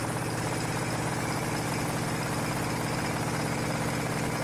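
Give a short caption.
Sawmill running steadily, its blade cutting lengthwise through a rosewood log as the log is fed past it: a loud, even machine drone with a steady low motor hum.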